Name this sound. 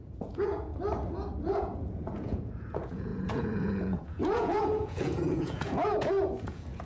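dog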